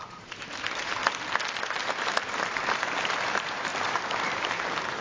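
Audience applauding: many hands clapping, swelling during the first second and easing off near the end.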